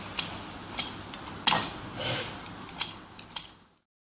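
Scissors snipping paper strips: six or seven sharp, irregularly spaced snips, the loudest a little under two seconds in.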